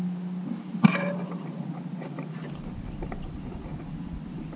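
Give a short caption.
Small metal clicks of a thin screwdriver working a screw out of the feed dog of a Consew 226 industrial sewing machine.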